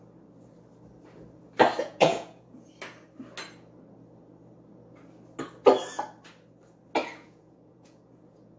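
Two people coughing and sputtering in sharp bursts, choking on spoonfuls of dry ground cinnamon and spitting the powder out. The coughs come in two clusters, starting about one and a half seconds in and again past the middle.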